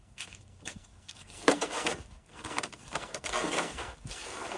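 Snow shovel scraping along a wet concrete driveway, pushing snow and slush. A few light knocks come first, then a sharp scrape just under two seconds in, then a longer continuous scrape through most of the second half.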